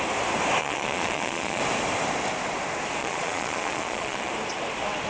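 Sea surf breaking and washing in over rocks at the water's edge, a steady rushing that swells about half a second in.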